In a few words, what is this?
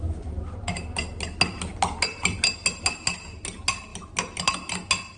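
fork and bowl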